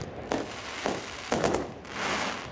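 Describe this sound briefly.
Fireworks display going off.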